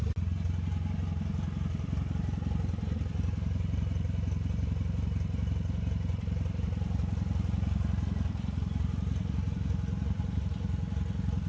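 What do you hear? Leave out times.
Renault F4RT 2.0 turbo four-cylinder engine idling steadily with no exhaust fitted, so it sounds raw and open. It is running on its first warm-up after the swap, on an unmapped Twingo GT ECU.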